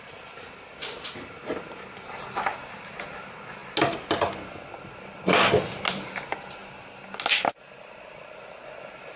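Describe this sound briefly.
Handling noise from a mains plug, its cable and a rocker-switch box: scattered clicks and knocks.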